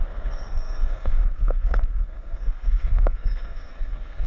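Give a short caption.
Mountain bike riding a dirt singletrack, heard from a helmet-mounted camera: a steady low rumble of wind on the microphone and tyres on the loose dirt.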